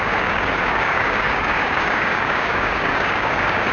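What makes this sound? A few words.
applause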